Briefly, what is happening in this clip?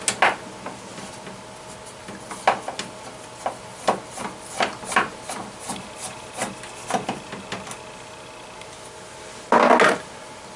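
Screwdriver and metal flipper-assembly parts clicking, scraping and rattling as a pinball flipper mechanism is taken apart.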